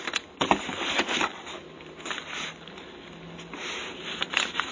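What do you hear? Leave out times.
Padded kraft bubble mailers and brown paper packaging being handled and crinkled, in irregular rustling bursts with sharp crackles.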